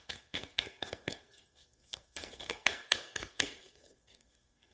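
A deck of tarot cards being shuffled by hand: a quick run of soft card clicks and riffles that thins out and fades after about three and a half seconds.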